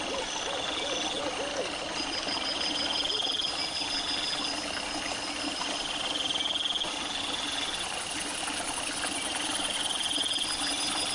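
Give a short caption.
Night insects chirping.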